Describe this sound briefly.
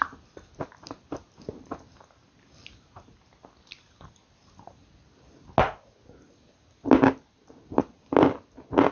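A person chewing crisp meringue cake close to the microphone.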